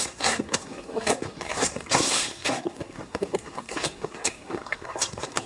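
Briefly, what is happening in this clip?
Close-miked chewing of a mouthful of braised chicken drumstick: irregular wet clicks and smacks of the mouth and teeth, many in quick succession.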